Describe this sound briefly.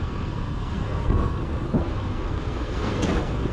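Motorcycle under way in traffic: steady engine and road rumble.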